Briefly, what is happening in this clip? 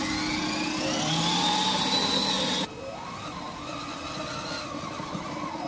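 Electric drive motor and gears of a radio-controlled wooden model truck whining, the pitch rising and falling again and again as it speeds up and slows down, over a steady low hum. The sound breaks off suddenly a few times.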